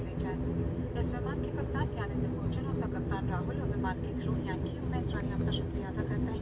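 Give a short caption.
Cabin noise of an ATR 72-500 turboprop rolling along the runway after landing: a steady propeller and engine drone with a low, even hum. A cabin public-address announcement in Hindi plays over it.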